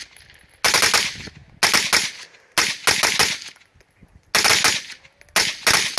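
Suppressed Honey Badger AR pistol with a Franklin Armory binary trigger firing in binary mode, one shot on each trigger pull and one on each release. Five quick strings of several shots each, about a second apart.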